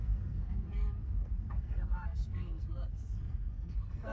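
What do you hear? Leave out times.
Steady low engine and road rumble heard from inside the cabin of a moving Hyundai van, with short stretches of voices over it.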